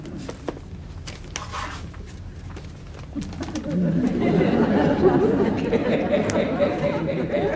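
A few light clicks and knocks, then from about three and a half seconds in a studio audience laughing, the laughter building towards the end.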